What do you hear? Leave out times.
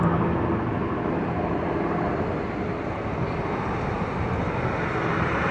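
City street traffic noise: a steady rumble of passing vehicles.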